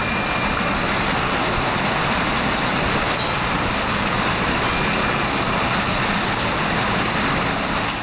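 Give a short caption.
Water from a mall water clock's fountain jets splashing steadily into its pool.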